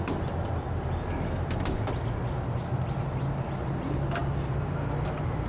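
Tools working on a door's hinges: a few sharp metallic clicks and knocks at irregular intervals over a steady low hum, with a short falling-pitched sound near the end.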